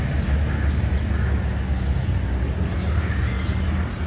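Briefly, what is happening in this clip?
Outdoor city ambience: a steady low rumble.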